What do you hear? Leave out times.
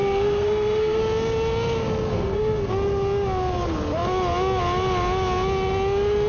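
600cc micro sprint engine at racing speed.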